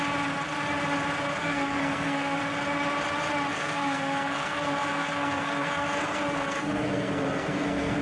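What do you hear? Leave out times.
John Deere 8600i forage harvester heard from inside its cab: a deep, heavy engine rumble.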